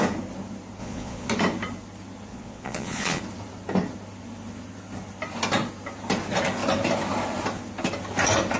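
Dishwasher wire racks clicking and rattling as they are handled: irregular sharp metal knocks and clicks, busier in the second half, with the loudest knocks near the end.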